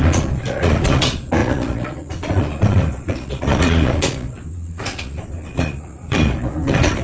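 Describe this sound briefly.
A string trimmer's shaft being slid into and out of a GreenTouch trailer trimmer rack's holder: a run of irregular clunks and scrapes as the shaft knocks against the rack.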